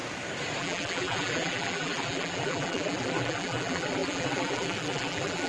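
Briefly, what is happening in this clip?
Loud, steady din of poultry slaughter-line machinery (scalder, pluckers and the overhead shackle conveyor), with a thin steady whine running through it.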